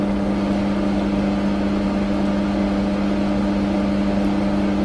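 Steady electrical hum with a faint hiss under it, holding one pitch throughout: bench equipment running in the background.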